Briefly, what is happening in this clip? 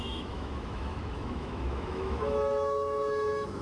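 Heavy street traffic with a steady engine rumble.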